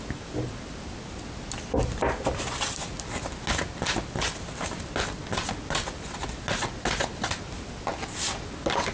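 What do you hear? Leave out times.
Oracle cards being handled and shuffled.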